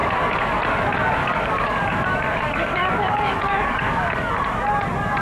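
The big prize wheel spinning, its flapper clicking against the pegs in a rapid run of ticks that gradually slows as the wheel winds down. Voices call out faintly over the clicking.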